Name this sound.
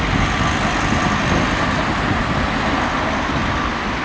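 traffic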